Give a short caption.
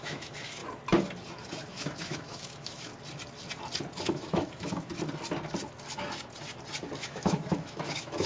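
Solvent-fed bristle brush scrubbing a RedMax backpack blower's finned cylinder in a parts-washer solvent tank: rapid, irregular rasping strokes.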